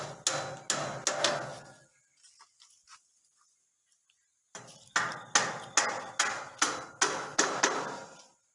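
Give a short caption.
Hammering on split bamboo slats laid over wooden joists.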